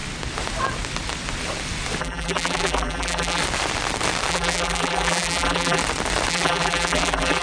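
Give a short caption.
Rain starting to fall.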